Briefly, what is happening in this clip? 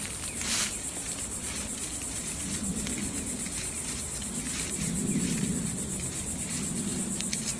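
Footsteps and rustling in dry leaf and pine-needle litter, with scattered clicks, as a nylon poncho is handled and its corners staked to the ground. A steady high insect hiss runs underneath.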